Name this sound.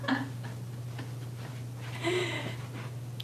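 laughter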